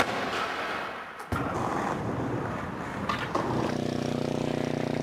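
Skateboard wheels rolling on concrete, with a sharp clack of the board about a quarter second in. From about four seconds a steady hum comes in under the rolling.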